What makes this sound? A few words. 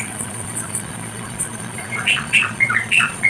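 bulbul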